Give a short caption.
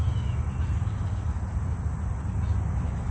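Birds calling.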